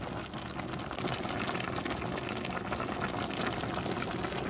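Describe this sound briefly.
A pot of soup bubbling on the boil, thickened with lumps of cocoyam paste for oha soup.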